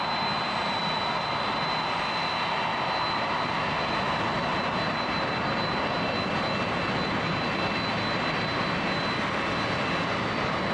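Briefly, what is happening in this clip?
Boeing 767-300 airliner's twin jet engines running.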